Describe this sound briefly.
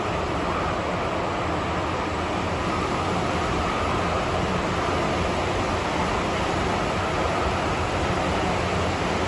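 Hong Kong MTR M-train metro car running in service, heard from inside by the doors: a steady rumble of wheels on rail.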